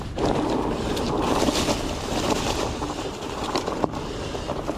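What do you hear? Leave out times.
Mountain bike tyres rolling over a dirt trail strewn with dry leaves, with wind rushing on the microphone and short crackles now and then.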